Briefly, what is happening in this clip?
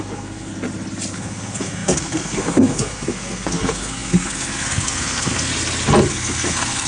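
A motorhome's water pump runs with a steady hum while water rushes through the pipes.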